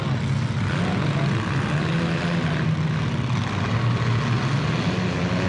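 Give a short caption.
Engines of several compact demolition-derby cars running together, steady and loud, inside an indoor arena.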